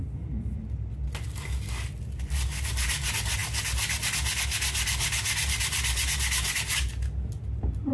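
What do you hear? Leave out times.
A power tool's spinning abrasive head scouring a piece of oak in three spells.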